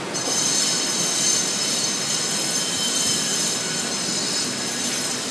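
A steady, shrill, high-pitched squeal made of several tones at once, over a background hiss. It starts about half a second in.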